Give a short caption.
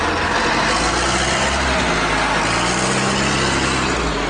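Diesel engine of a front-end wheel loader running, its engine note shifting up and down several times as the revs change.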